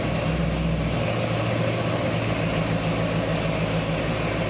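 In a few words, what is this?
car engine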